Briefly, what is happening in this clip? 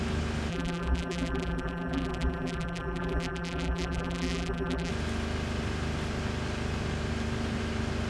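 Steady background hum of a machine or ventilation in a workroom: a low drone with a few constant tones over a soft hiss, unchanging throughout. The hand stitching itself is not heard.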